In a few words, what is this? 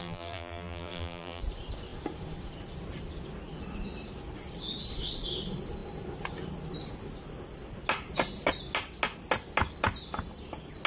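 hatchet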